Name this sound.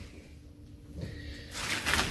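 plastic wrap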